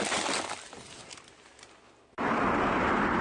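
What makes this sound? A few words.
plastic bag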